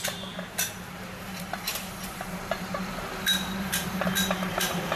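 Light, irregular metallic clicks and taps as a steel truck brake shoe and its new lining are handled and pressed into place on the brake drum, over a steady low hum.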